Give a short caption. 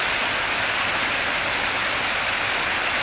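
Creek water running steadily over and through a beaver dam, an even rushing hiss, with a few faint clicks later on.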